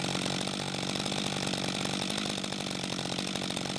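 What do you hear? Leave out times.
Husqvarna 562 XP chainsaw's two-stroke engine idling steadily, its pitch barely wavering.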